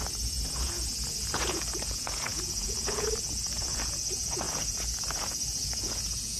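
Footsteps crunching irregularly on loose gravel as the walker moves along with the cat, over a steady high-pitched drone of insects.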